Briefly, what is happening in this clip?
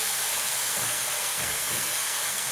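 Steam locomotive hissing steam.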